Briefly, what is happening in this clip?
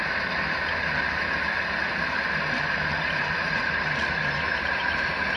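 Model freight train running past behind Santa Fe diesel locomotive models: a steady mechanical hum of the locomotives' motors and wheels on the track.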